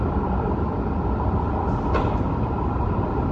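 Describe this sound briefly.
Steady hum of distant city road traffic.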